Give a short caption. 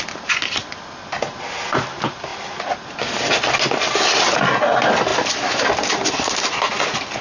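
Packaging being handled while a CPU cooler is unboxed.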